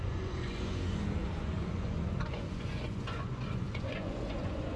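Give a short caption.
Rice being stir-fried in a wok with a metal ladle.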